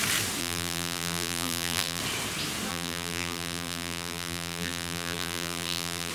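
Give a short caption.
Coconut being husked on a sharpened stake: a dozen or so scattered sharp cracks and knocks as the nut is driven onto the point and the fibrous husk pried off. Birds chirp now and then over a steady outdoor hiss.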